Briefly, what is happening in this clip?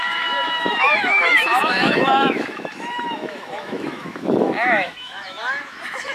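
A group of voices, many high-pitched, talking and calling out over one another.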